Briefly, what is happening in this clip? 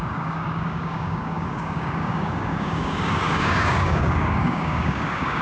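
Road vehicles passing close by, one after another: four pass-bys that each swell and fade.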